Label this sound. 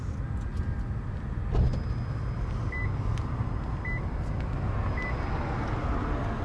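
ambience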